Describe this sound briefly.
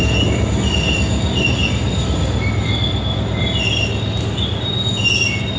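Freight train of boxcars and open gondolas rolling past, its steel wheels squealing in short, high, overlapping tones over a steady low rumble.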